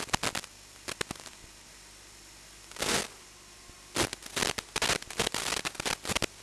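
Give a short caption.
Static crackle and hiss from the analog FPV video link of a Walkera F210 racing drone: a low steady hiss.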